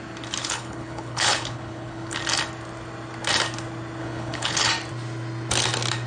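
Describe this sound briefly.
Electric motor of a homemade forging press hums steadily while its chain drive pumps two 50-ton hydraulic bottle jacks.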